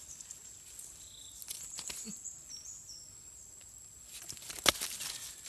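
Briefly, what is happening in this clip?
A mesh umbrella fish trap being handled as fish are pulled out by hand: soft rustling and small scattered clicks.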